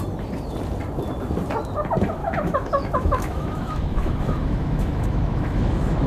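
Hens clucking, with a quick run of short clucks about one and a half to two and a half seconds in. A low steady rumble grows louder in the second half.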